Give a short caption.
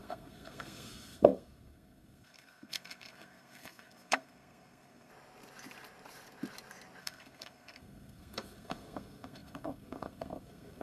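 Plastic laptop case being handled and pried open.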